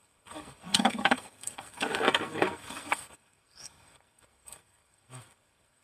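Footsteps scuffing and crunching on a sandy dirt bank as a person climbs it, loudest in the first half. Two short high rising chirps sound, one in the middle and one near the end.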